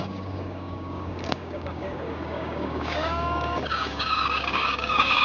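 Single-engine light aircraft's propeller engine running as the plane rolls along the runway: a steady low drone, joined about two and a half seconds in by a high whine, growing louder.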